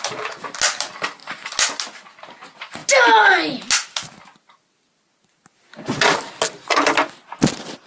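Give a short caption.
A staged scuffle.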